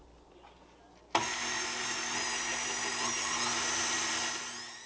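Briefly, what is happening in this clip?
A couple of light knocks.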